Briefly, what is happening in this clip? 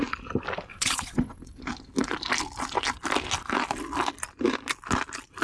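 Close-miked crunching and chewing of sauce-coated Korean fried chicken (yangnyeom chicken).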